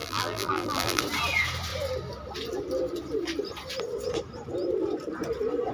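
Domestic pigeons cooing, one low warbling phrase after another throughout.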